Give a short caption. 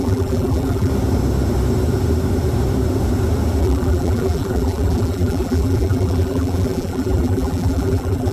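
Dash 8-400 turboprop's engines and propellers heard from inside the cabin, a steady low drone with a hum as the aircraft taxis and turns onto the runway at low power. There is no build-up of takeoff power.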